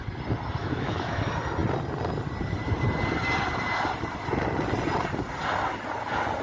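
Engines of a Boeing 737-400 freighter passing low overhead on landing approach, gear down: a steady jet roar with a thin high whine that rises slightly in pitch midway.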